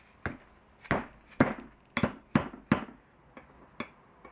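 Blue dead blow hammer striking a greased rubber bushing into a sway bar end link held in a bench vise: about seven firm blows at an uneven pace for three seconds, then three lighter taps as the bushing goes home.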